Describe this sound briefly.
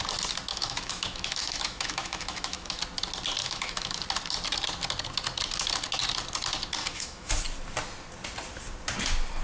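Typing on a computer keyboard.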